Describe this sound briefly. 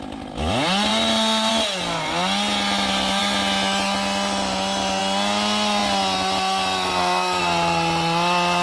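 Chainsaw cutting into the base of a standing redwood trunk during felling.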